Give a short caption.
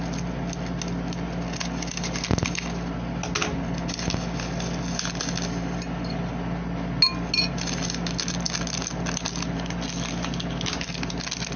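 A metal fork clinks and scrapes against a glass bowl as instant noodles are mixed. Foil seasoning sachets crinkle and seasoning is shaken out, over a steady low hum.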